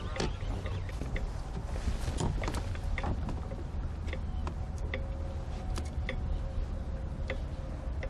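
Baitcasting reel being cranked against a hooked fish, with soft ticks about once a second over a steady low rumble. One sharp loud knock on the kayak about two seconds in.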